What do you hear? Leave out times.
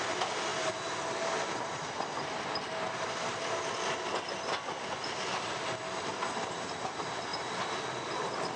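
Green Siemens Combino low-floor trams running on street track.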